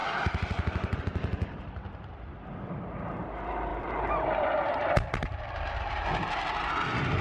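A rapid string of pyrotechnic charges detonating in quick succession, about ten bangs a second for just over a second. A single sharp bang follows about five seconds in, over a steady drone.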